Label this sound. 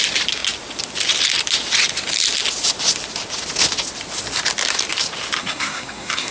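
car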